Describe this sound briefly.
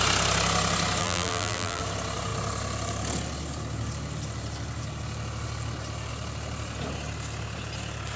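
Farm tractor's diesel engine running steadily as it tows a trailer through a soft, muddy paddy field.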